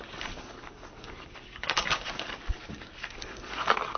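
Small packaging rustling and crinkling in short bursts as accessory parts are handled, with a soft knock a little past halfway.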